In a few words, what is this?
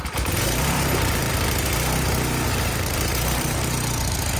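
mower engine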